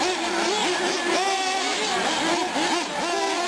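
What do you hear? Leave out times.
Several 1/8-scale nitro R/C buggies and trucks racing at once, their small high-revving engines overlapping and rising and falling in pitch as they accelerate and back off around the track.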